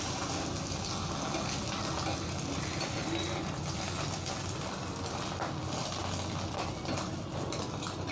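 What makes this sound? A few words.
frying omelette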